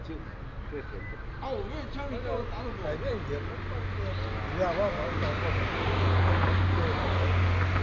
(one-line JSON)
{"title": "Zhishan Rd., Taimali Township - Night outside the store", "date": "2018-04-02 22:01:00", "description": "Night outside the store, Dog barking, traffic sound", "latitude": "22.61", "longitude": "121.01", "altitude": "15", "timezone": "Asia/Taipei"}